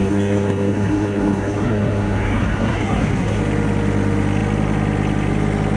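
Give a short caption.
John Deere 1-series sub-compact tractor's three-cylinder diesel engine running at a steady speed as the tractor drives over snow.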